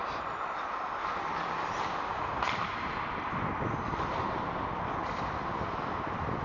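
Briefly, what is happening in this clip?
Ice hockey play heard from a skating referee's helmet: a steady rush of skate blades on ice and air, with a few sharp clacks.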